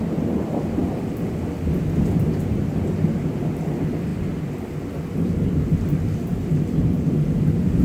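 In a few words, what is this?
thunder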